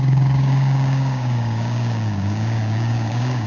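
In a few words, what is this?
diesel truck engine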